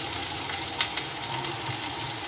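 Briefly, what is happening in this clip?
Cumin seeds frying in hot mustard oil in a kadhai: a steady sizzle with sharp pops now and then.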